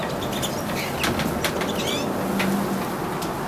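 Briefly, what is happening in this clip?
A flock of pine siskins and goldfinches at feeders calling with many short, high chirps and twitters, with scattered wing flutters.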